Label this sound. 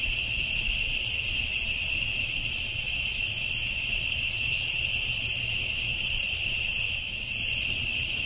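insects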